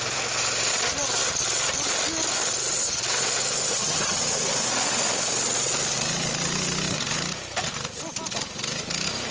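Small gasoline engine of a homemade motorized lawn chair running hard at full throttle, a loud continuous engine noise that drops away about seven and a half seconds in as the chair drives off across the snow.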